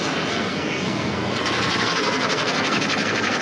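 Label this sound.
vehicle engine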